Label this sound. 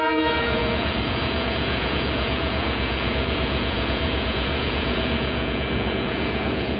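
train horn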